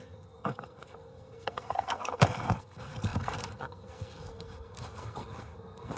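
Clicks, scrapes and knocks of hands handling a plastic under-dash trim cover while lining up and starting a screw, busiest in the middle with the loudest knock about two seconds in.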